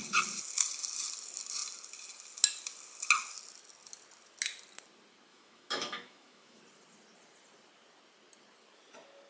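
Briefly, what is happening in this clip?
Butter and pollock roe sizzling in a nonstick saucepan.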